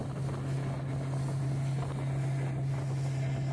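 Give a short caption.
Motorboat engine running at a steady pitch, with a constant low hum. Wind buffets the microphone and water rushes past the hull.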